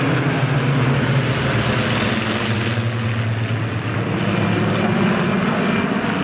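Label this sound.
propeller aircraft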